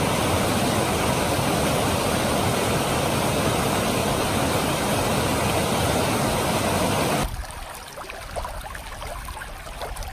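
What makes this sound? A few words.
stream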